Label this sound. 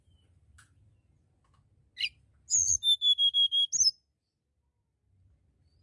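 flycatcher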